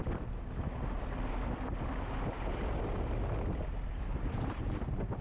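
Wind buffeting the microphone: a loud, uneven rush of noise, heaviest in the low end.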